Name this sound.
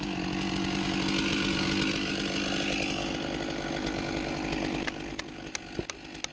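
chainsaw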